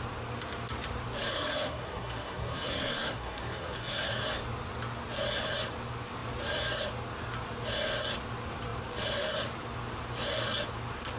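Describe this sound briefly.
Round chainsaw file (a Harbor Freight one) rasping across a steel rifle barrel in a vise as it cuts a handguard retainer notch.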